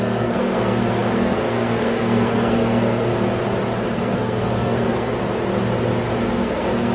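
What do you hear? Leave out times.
A steady low mechanical hum made up of several constant tones.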